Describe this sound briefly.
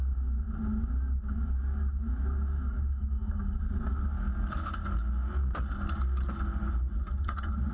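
Onboard sound of a formula offroad Jeep's engine revving up and down hard as it drives over rough gravel and grass, with frequent knocks and rattles from the chassis.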